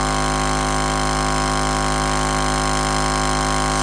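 A steady electrical hum of several constant tones from the public-address sound system, unchanging throughout.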